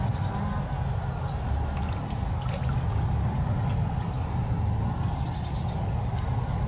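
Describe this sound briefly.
Water sloshing and splashing.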